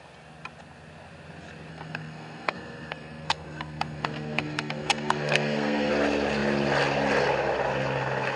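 Boeing B-29 Superfortress's four radial engines at full takeoff power as the bomber rolls down the runway and passes by. The propeller drone grows louder to a peak about seven seconds in and then eases off, its tones dropping in pitch as the plane goes past. Sharp clicks are scattered through the first half.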